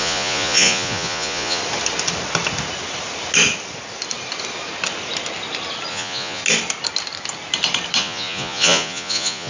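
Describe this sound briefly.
Steel hand tools clinking against the aluminium cylinder head of a small two-stroke scooter engine as a T-handle socket wrench works the head nuts.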